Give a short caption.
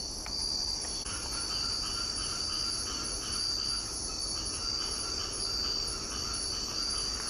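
Night chorus of insects in tropical forest: steady, high-pitched trilling.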